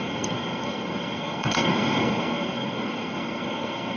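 Computer keyboard clicking while code is edited: a faint tap about half a second in, then a quick, louder pair of clicks a little after a second and a half, over a steady background hiss.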